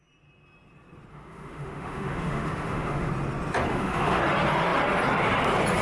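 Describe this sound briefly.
Subway train running in the station.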